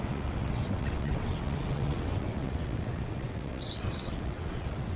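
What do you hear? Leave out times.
A steady low rumble of distant ocean surf, with small birds giving a few short, high chirps.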